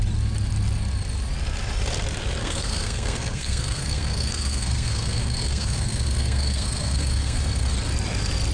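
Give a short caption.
Electric motor and shaft drive of a Tamiya TT-01D radio-controlled drift car whining high and thin, the whine wavering, dipping and breaking off several times as the throttle is worked, over a steady low rumble.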